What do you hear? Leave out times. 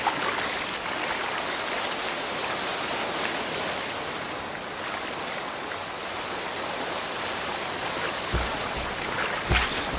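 Calm sea water gently lapping and washing, a soft even hiss of small waves.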